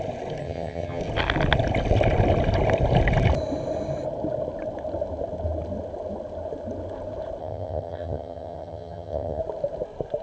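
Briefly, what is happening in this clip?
Scuba regulator exhaust bubbling from the diver's exhaled breaths.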